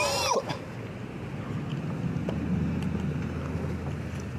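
A brief shout, then a vehicle engine rumbling at a distance as it drives through a flooded mud hole, the rumble swelling a little in the middle. Wind on the microphone.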